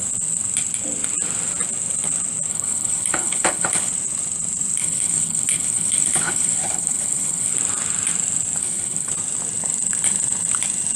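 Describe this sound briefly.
Several small homemade vertical copper-boiler steam engines running quietly: a steady high-pitched hiss with scattered light clicks and ticks.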